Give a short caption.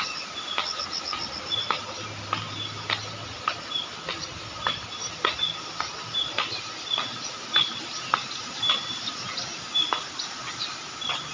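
Insects buzzing and chirping.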